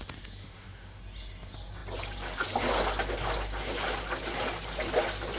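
Water rushing and splashing through a washing machine's dual-coil water inlet valve into the machine, starting about one and a half seconds in, over a steady low hum.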